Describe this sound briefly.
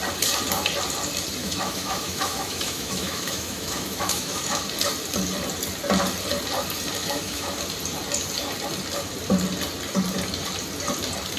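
Food sizzling in a steel pot over a gas flame while it is stirred with a wooden spoon, with a few light knocks of the spoon against the pot.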